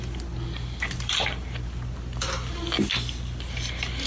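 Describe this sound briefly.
A few short rustles and clicks of handling close to the microphone.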